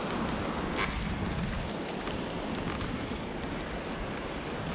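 Steady wind buffeting the microphone over the wash of small surf, with the low rumble of a folding beach wagon rolling across wet sand and a brief knock about a second in.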